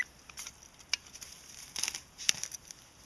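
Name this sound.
pinpointer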